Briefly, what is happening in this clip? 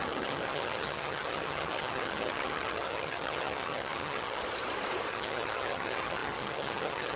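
A small rocky mountain stream running steadily, water splashing down a little cascade over boulders into a shallow pool.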